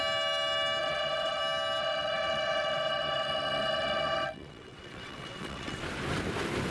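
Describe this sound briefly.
One long, steady air-horn blast.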